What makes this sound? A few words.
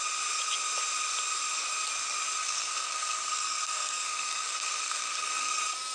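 insects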